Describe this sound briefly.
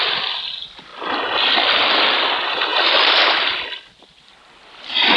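Small sea waves breaking and washing up a pebble beach.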